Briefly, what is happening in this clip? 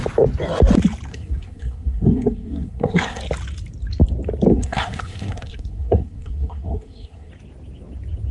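Water sloshing and splashing in a shallow pool in irregular bursts as a scalded duck carcass is dunked, rinsed and rubbed by hand to strip its feathers.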